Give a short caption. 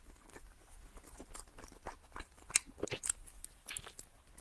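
Close-miked biting and chewing of a soft mango snow-skin cake, a sponge cake wrapped in a glutinous, mochi-like skin, with many small irregular mouth clicks and smacks.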